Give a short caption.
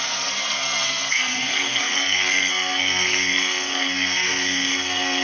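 CNC mill end mill cutting a circular pocket in aluminium plate by circular interpolation: a steady high cutting whine over the constant tones of the spindle and drives.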